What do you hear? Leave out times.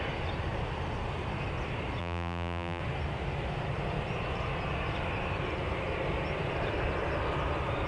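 Distant jet airliner engines giving a steady, low rumble of airport background.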